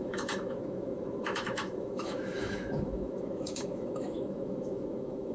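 Computer keyboard and mouse clicks: a few scattered keystrokes, with a quick run of three about one and a half seconds in, as a new test frequency is typed in. A faint steady low hum lies underneath.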